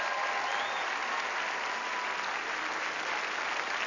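Audience applauding steadily: a large crowd clapping together.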